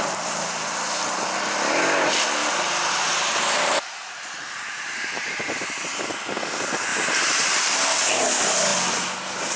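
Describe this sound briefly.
Mercedes SL63 AMG's twin-turbo V8 accelerating hard past on a wet road, engine pitch climbing and falling over a strong hiss of tyres on standing water.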